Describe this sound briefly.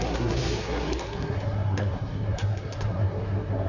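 Passenger train coach heard from inside while running along the track: a steady low rumble.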